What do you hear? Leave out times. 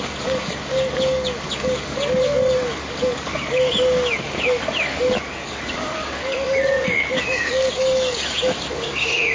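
Birds calling: a steady run of short, low, repeated notes.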